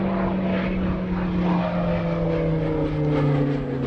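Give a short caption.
Shorts Tucano turboprop's engine and propeller droning overhead during aerobatics.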